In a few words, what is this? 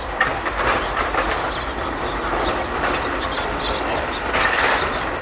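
vehicle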